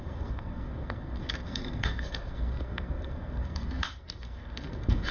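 Clicks and knocks of an airsoft rifle's adjustable stock being handled and its cheek rest worked: scattered sharp clicks, a quick cluster about two seconds in and a few more near the end.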